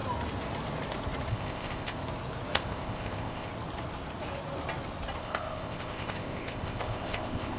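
Steady hiss of rain, with scattered sharp taps of drops striking surfaces close by. Two of the taps are louder, about two and a half and five seconds in.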